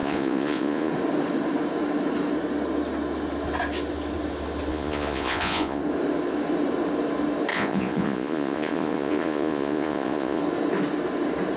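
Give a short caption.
Steel G-clamps clinking and knocking against sheet metal as they are positioned and screwed down on a patch, a scatter of short sharp metallic clicks over a steady machine hum.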